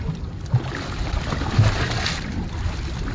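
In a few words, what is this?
wind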